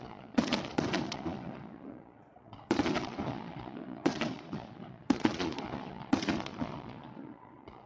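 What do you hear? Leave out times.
Aerial fireworks display.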